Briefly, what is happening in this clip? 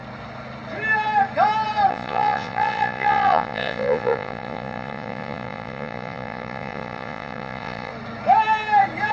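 A man's Albanian funeral lament (vajtim), cried out loud in two bursts of short wailed phrases, each syllable rising and falling in pitch. A steady low hum runs underneath.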